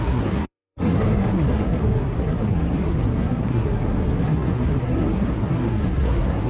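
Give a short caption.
Waterfall.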